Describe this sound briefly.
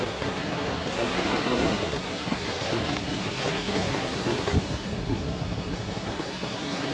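Wind buffeting the microphone over the rush of sea water along a sailing yacht's hull while it sails under its genoa.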